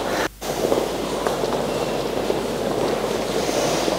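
Low room noise with faint shuffling footsteps on a wooden studio floor; the sound cuts out for an instant about half a second in.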